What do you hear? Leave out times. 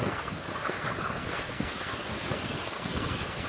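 Ocean surf breaking and washing up the beach, a steady rushing noise, with wind buffeting the microphone.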